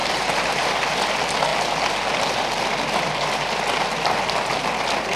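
Audience applauding: a steady patter of clapping from a seated crowd.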